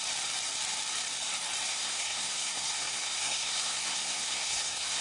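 Small corn puffing machine, a screw extruder driven by an electric motor, running steadily while it extrudes puffed corn. It makes an even, hissing mechanical running noise with no clear rhythm.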